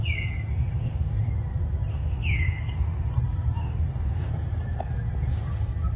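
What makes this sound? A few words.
bird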